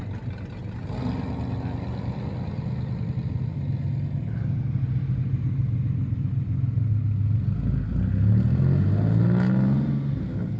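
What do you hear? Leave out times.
Classic and sports cars driving past one after another, their engines revving as they pull away.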